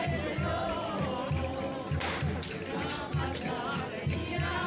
Fragment del Bureo organitzat pel bar l'Ovella Negra de Castelló de la Plana durant les Festes de la Magdalena 2022. La peça interpretada són les Marineries de Castelló.
Castelló / Castellón, Comunitat Valenciana, España, 22 March 2022